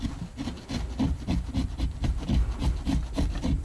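A hand wood-carving chisel shaving and scraping fresh wood in short, irregular strokes, about three a second.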